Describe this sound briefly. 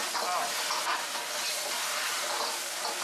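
Leafy greens sizzling as they are stir-fried in a wok over a high gas flame, with a metal ladle scraping and clanking against the wok.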